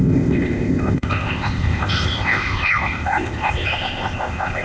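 Waterfowl calling on a lake, many short overlapping calls, with one louder call just before three seconds in. For the first second there is only a low rumble, which cuts off suddenly.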